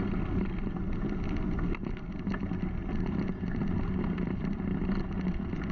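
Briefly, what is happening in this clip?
Steady rumble of wind and tyre noise from a mountain bike riding along a dirt trail, picked up by a GoPro camera carried on the ride.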